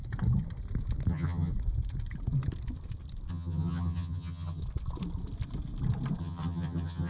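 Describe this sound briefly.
Underwater sound picked up by a submerged camera: a steady low rumble of moving water, with gurgling and many small scattered clicks and crackles.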